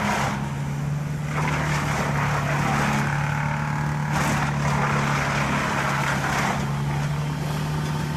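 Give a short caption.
Tow-behind brush chipper's engine running.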